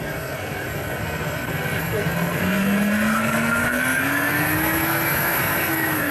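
RoboClean water-filtration vacuum's motor starting up and running with a steady rush of air. From about halfway in its pitch rises and it gets louder as the suction level is turned up on the touch screen, then the pitch drops back near the end.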